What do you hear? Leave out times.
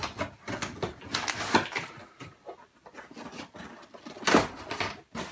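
Cardboard boxes and plastic bubble-wrap packaging being handled: irregular rustling and scraping with a few sharp knocks, as a small box is lifted out and the bagged transmitter is pulled free.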